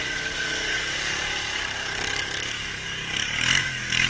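Utility ATV engine run at full throttle to climb a steep, slippery muddy slope, held at high revs, with two brief louder surges near the end.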